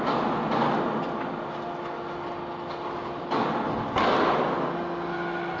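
Hydraulic scrap metal baler's lid swinging shut under its hydraulic cylinder, with metal knocking and grinding. A loud bang comes about four seconds in, and the hydraulic power unit hums steadily after it.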